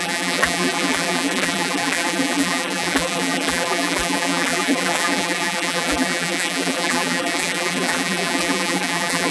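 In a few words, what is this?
digging tool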